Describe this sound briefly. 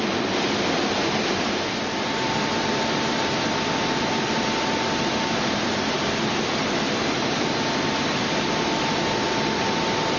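Steady industrial machinery noise from a door-panel press line.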